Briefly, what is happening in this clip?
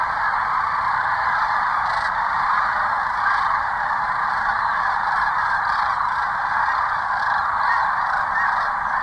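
A large flock of sandhill cranes calling all at once, a dense, steady chorus with no breaks.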